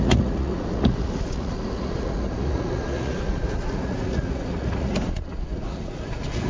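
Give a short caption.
Car running, heard from inside the cabin, with scattered clicks and rustles.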